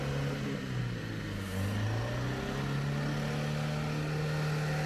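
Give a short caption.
UAZ 469's 2.5-litre engine revving hard as it churns through a mud bog on 36-inch tractor tyres, the pitch rising and falling with the throttle.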